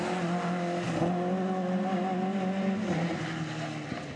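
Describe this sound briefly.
Škoda Felicia rally car's engine revving hard through the gears: its note climbs, drops back at each shift and climbs again, over several passes.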